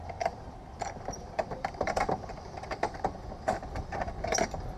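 Irregular sharp clicks, knocks and rattles as a wooden gate with a metal frame is unlocked and swung open, over a faint steady hum.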